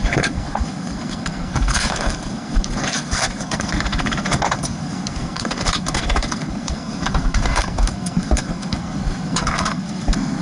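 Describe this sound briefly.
Irregular light clicks and taps of small tools and plastic laptop parts being handled while a Dell Latitude CPi laptop is taken apart.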